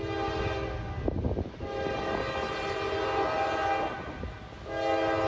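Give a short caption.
CSX freight train's locomotive air horn sounding a multi-note chord in a series of long and shorter blasts as it approaches a grade crossing.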